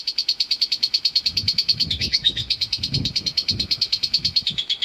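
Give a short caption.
Lovebird chattering in a long, unbroken, rapid trill, shifting in pitch now and then.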